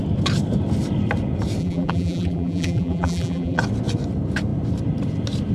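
Kitchen work on fish with a knife and utensils: irregular light knocks and clicks, about three a second, over a steady low hum.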